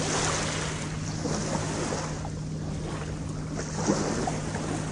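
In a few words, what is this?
ambient noise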